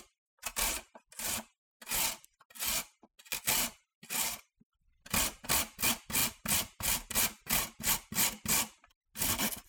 Sound effects > Objects / House appliances
Carrot being grated at three different speeds - slow, medium and fast. Recorded with Zoom H6 and SGH-6 Shotgun mic capsule.